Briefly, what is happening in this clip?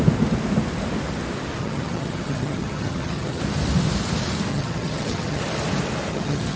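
Steady rain with thunder rumbling several times.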